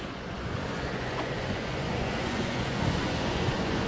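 Wind rushing over the microphone, mixed with steady road-traffic noise, a continuous rumbling hiss.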